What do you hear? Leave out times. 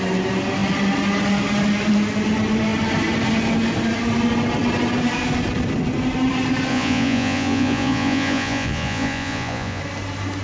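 Sydney Waratah Series 1 double-deck electric train accelerating away from a platform, its traction motors whining in several tones that climb steadily in pitch over a rumble of wheels.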